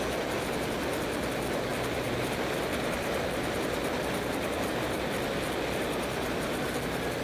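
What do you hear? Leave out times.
Road and traffic noise picked up by a helmet-mounted camera.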